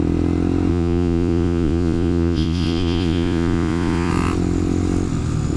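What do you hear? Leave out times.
Yamaha R15 v2's single-cylinder engine running under way.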